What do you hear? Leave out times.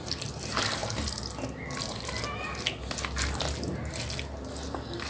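A plastic spoon stirring a wet chickpea and potato chaat mixture in a steel pot, with irregular squelching, scraping and light clicks, just after a little water has been added.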